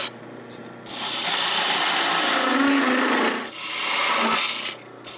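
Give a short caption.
Wood lathe spinning a wooden pepper-mill head while a hand-held turning tool cuts into it.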